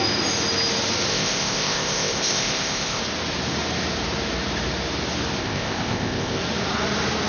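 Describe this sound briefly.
São Paulo Metro trains in an underground station.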